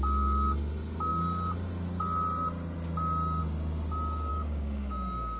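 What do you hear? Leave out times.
Caterpillar 140GC motor grader's diesel engine running, its pitch rising and falling with load.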